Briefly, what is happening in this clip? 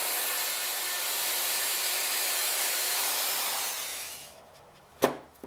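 Plunge router with a dust-extraction hose spinning up with a rising whine.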